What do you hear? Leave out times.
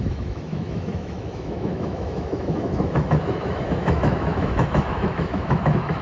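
Stadler Tango light-rail tram passing over a level crossing, its wheels clacking over the rail joints and crossing.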